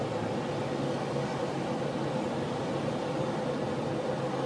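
Single-engine light plane's propeller engine running steadily, heard from inside the cockpit as a constant drone over rushing air noise.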